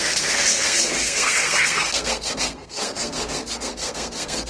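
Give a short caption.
Sandpaper rubbed by hand over a carbon/Kevlar composite kayak hull in rapid back-and-forth strokes, abrading the surface to key it for bonding a repair patch.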